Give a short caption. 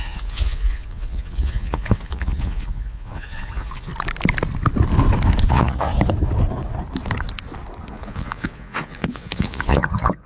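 Water sloshing and gurgling around a camera dipped into and held under canal water, with scattered knocks and clicks against the housing.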